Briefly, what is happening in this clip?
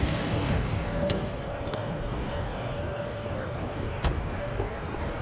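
A Mazda SUV drives up and comes to a stop.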